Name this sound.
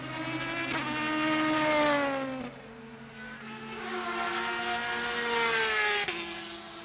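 race car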